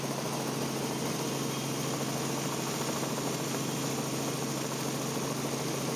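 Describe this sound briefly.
Robinson R44 helicopter in forward flight, heard from inside the cabin: the six-cylinder Lycoming piston engine and rotors make a steady low hum under a broad, even rushing noise.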